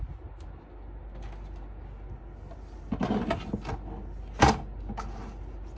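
Crafting tools and cardstock handled on a tabletop: a short scraping rustle about two and a half seconds in, then one sharp click as a plastic scoring board and paper trimmer are set down, with a few light taps.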